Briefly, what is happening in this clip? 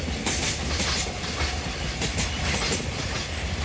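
Container flat wagons of a long freight train rolling past close by, their wheels clacking over the rail joints over a steady rumble.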